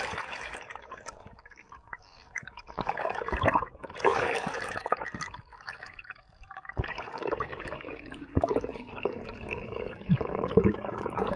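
Underwater bubbling and water rushing over a camera housing, coming in several gurgling bursts of a second or more with small clicks and pops between quieter gaps.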